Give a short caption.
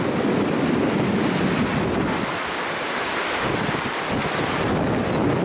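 Ocean surf breaking and washing through the shallows in a steady rush, with wind buffeting the microphone.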